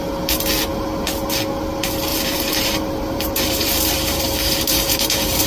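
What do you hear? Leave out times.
Stick welding with a 7018 rod on a cheap 110-volt welder: the arc crackles and sputters irregularly, in uneven bursts with short breaks, over a steady hum.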